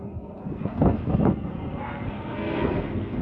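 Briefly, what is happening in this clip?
Sukhoi Su-26 aerobatic plane's nine-cylinder radial engine and propeller droning in flight.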